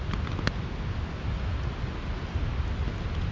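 Steady rain with rainwater running over a cobblestone gutter, an even hiss, with one sharp tick about half a second in.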